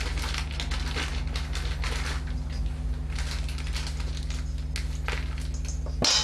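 Paper bag of French chalk (talcum powder) crinkling and rustling as it is handled and shaken over a stainless steel mixing bowl, with one sharp knock about two-thirds of the way through, over a steady low hum.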